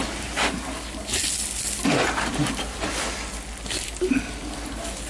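A few short wet rips and rustles as a layer of pork belly meat and fat is pulled by hand off a pig carcass, the loudest about two seconds in, over a steady low hum.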